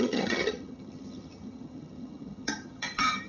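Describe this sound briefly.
Kitchenware clattering as a metal saucepan with a spoon in it and a plate are handled and set down on a table.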